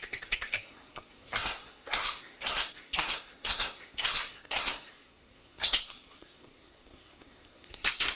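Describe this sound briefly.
A riding crop swished hard through the air again and again, each stroke a short whoosh.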